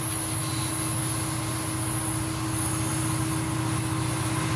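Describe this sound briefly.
Diesel freight locomotives approaching: a lead pair of EMD SD70M-2s with a GP40-2 behind, whose steady engine drone grows steadily louder as the train nears.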